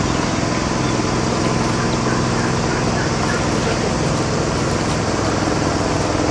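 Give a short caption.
A steady low mechanical hum, like an engine running at a distance.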